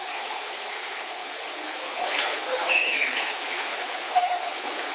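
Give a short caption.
Steady rushing background noise with a faint hum, broken by a few sharp knocks.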